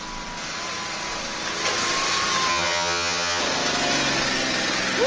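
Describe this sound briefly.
Jeep engine running with a steady rush of wind and tyre noise.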